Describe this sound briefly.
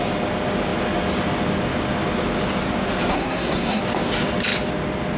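Handling of an Original Grain wooden watch box: light rubbing and scraping of wood as the lid is slid off and the box is opened.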